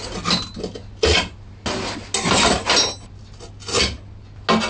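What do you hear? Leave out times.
A steel scriber scratching marking lines into 4 mm steel sheet along a steel rule, in repeated short scraping strokes. Occasional sharp metal-on-metal clicks come as the rule and scriber are shifted on the sheet.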